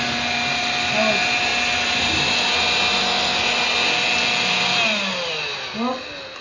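Electrolux Ergorapido cordless stick vacuum running steadily with a high motor whine as it picks up cream of wheat from a linoleum floor. About five seconds in it is switched off and the whine falls in pitch as the motor spins down.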